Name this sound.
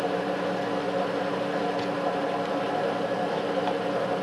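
laundry machine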